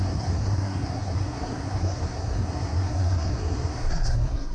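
Cessna Citation CJ3 jet at landing, heard from inside the cockpit: a steady low rumble of engine and airflow noise, with a brief louder thump about four seconds in.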